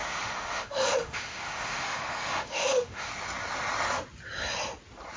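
A person blowing through the mouth onto wet acrylic pour paint to push it across the canvas. The air hisses faintly in long blows, broken by quick sharp breaths in, about a second in and again about three seconds in.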